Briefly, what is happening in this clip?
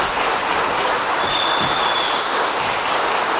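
Theatre audience applauding steadily.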